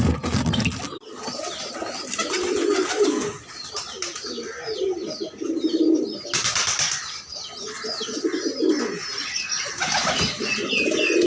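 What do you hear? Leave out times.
Nesting domestic pigeons cooing over and over in low, rolling phrases, broken by a few brief loud bursts of rustling and knocking.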